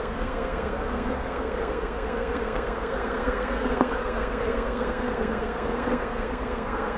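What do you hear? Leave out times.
A honeybee colony buzzing steadily as a steady, even hum of many bees around an opened hive during a frame-by-frame inspection.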